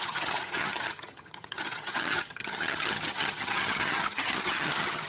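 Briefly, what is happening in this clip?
Thin clear plastic bag crinkling and rustling as it is pulled off a CPU cooler's heatsink.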